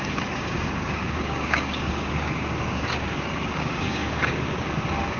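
Open-air harbour ambience: a steady rush of wind and distant traffic, with a low hum coming in about a second in and a few faint ticks.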